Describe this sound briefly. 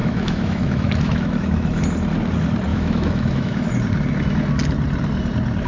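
Steady low drone of a distant motorboat engine running out on the lake.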